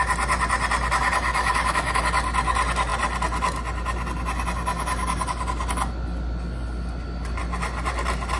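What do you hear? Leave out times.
Hand tool rasping on wood in continuous scratchy back-and-forth working, as a dovetail joint is cut by hand, over a steady low hum.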